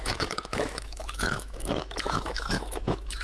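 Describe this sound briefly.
Crunchy ice being bitten and chewed.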